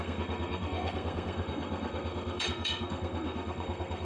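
An engine idling steadily with an even low putter. Two sharp clicks close together a little past halfway.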